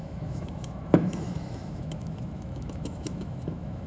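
Small metallic clicks and clinks as a CNC router's collet nut and cutter are handled and the nut is turned tight by hand on its tool holder, with one sharper knock about a second in, over a steady low hum.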